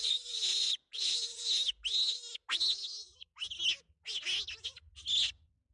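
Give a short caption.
Young rhesus macaque screaming over and over.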